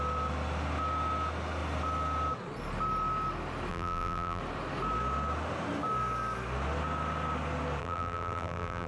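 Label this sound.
reversing alarm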